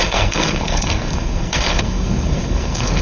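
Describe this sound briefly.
Buttered digestive-biscuit crumbs tipped from a glass bowl into a stainless-steel mousse ring.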